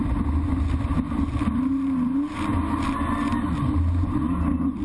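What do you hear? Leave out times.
Jet ski engine running at speed, with water spray rushing past the hull.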